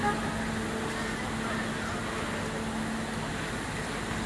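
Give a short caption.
Downtown street ambience: traffic noise under a steady low machine hum.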